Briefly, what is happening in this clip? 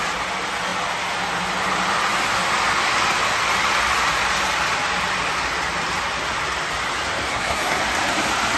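Lionel O gauge Milwaukee Road GP7 diesel pulling passenger cars around the layout: a steady running rumble and whir of its motor and wheels on the three-rail track.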